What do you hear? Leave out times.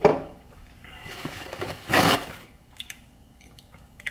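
Thick blended protein shake poured from a blender jar into a drinking glass.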